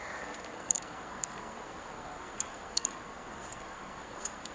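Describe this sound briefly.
Mourning dove pecking at seeds on a wooden feeder tray: about a dozen sharp, irregular beak clicks.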